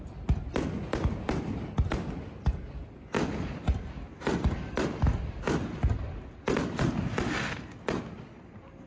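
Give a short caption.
Aerial fireworks shells bursting overhead.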